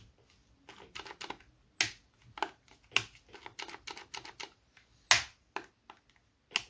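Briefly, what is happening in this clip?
Scattered light plastic clicks and taps as the cheap cordless reciprocating saw is handled, with no motor running: its motor has burnt out.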